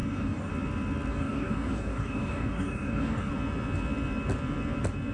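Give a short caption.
Airbus A320's jet engines spooling up to takeoff thrust, heard from inside the cabin.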